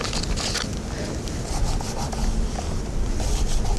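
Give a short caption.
Soft pastel sticks scratching and tapping in short strokes on sketchbook paper, under a low wind rumble on the microphone.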